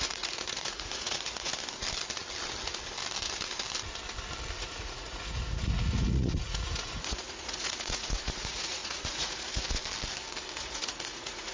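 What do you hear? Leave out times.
Stick-welding arc crackling and sizzling steadily as the electrode burns, with a few low rumbles coming and going.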